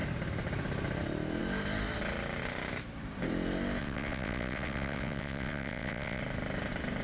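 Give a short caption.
Yamaha RX-King 135 cc two-stroke single-cylinder motorcycle engine under way, pitch climbing as the throttle opens.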